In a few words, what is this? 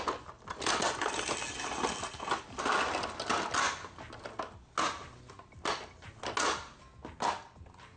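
toy bulldozer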